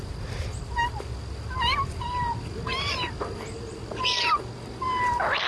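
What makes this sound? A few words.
cat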